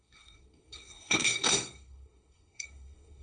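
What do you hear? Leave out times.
Dishes clinking.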